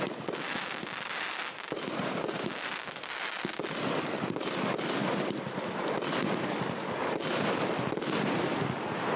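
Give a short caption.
Piromax Nitrogen PXB3910 consumer firework battery (47 shots, 25/30/48 mm calibre) firing a continuous barrage.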